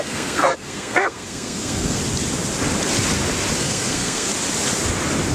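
A dog barks three times in quick succession, then waves break on the shore with wind buffeting the microphone.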